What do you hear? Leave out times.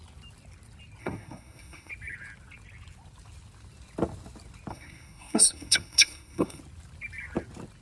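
A troop of gray langurs feeding, with scattered short calls and small clicks and rustles.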